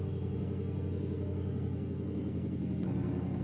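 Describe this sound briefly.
A car engine starting after sitting for about a week.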